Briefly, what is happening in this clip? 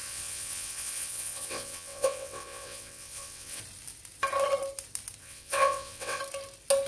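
Hot fried anchovies and their frying oil sizzling on contact with fresh ground chili sambal in a wooden mortar. Irregular short pops and crackles run through the sizzle, which starts loud and slowly dies down.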